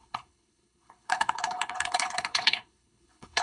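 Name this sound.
steel balls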